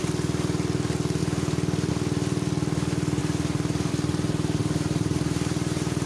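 Engine of the motorboat towing a banana boat, running steadily at speed: an even drone with a fast regular pulse, over a rush of wind and water.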